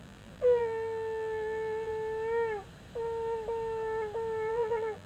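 Shofar (ram's horn) blown in faint, steady blasts. One long note dips in pitch as it ends, and the next is broken into three shorter notes with a wavering finish.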